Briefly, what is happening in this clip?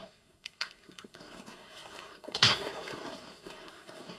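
Handling noise from packing a fabric backpack.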